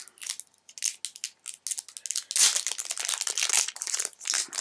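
Foil Pokémon booster pack wrapper crinkling as it is handled, a fast run of sharp crackles that is loudest about two and a half seconds in.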